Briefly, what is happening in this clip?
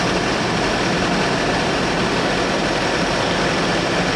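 Steady road-traffic noise with car engines idling at a closed level crossing.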